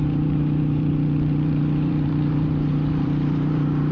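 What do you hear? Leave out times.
Motorcycle engine and exhaust running steadily at highway cruising speed.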